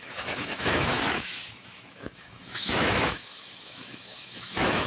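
Fiber laser cutting machine hissing in three short bursts about two seconds apart, one for each hole it cuts through the sheet metal; the hiss is the assist gas jetting from the cutting nozzle, and it drops back between holes while the head moves on. A single light click near the middle.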